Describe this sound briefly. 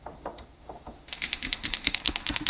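A paint marker being shaken.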